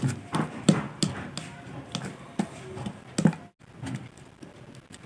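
Fingers spreading glue over a rubber cricket-bat toe guard on a plastic tablecloth, making faint, irregular light taps and clicks.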